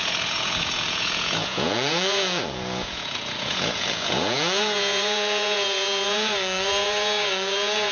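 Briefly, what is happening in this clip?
Chainsaw idling.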